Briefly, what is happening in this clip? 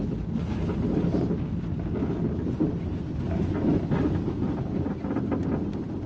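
JR 113 series electric train pulling away, heard from inside the front cab.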